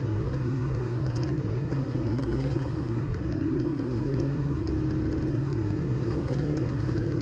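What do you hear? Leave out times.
Off-road vehicle's engine running steadily under way, a constant drone with no change in pitch.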